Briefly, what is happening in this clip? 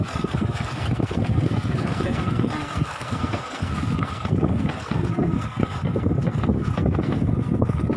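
Deep-well irrigation water gushing steadily from a pipe into a concrete basin, with gusty wind buffeting the microphone and a faint steady high tone above it.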